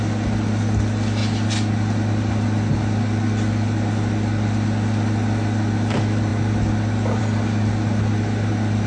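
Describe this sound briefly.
Steady low machine hum.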